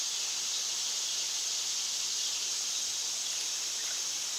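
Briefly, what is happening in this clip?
Steady high-pitched chorus of insects, even and unbroken.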